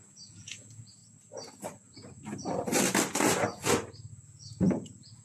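A bird chirping over and over at a steady pace over a steady high insect drone. A cluster of loud clattering knocks comes about three seconds in.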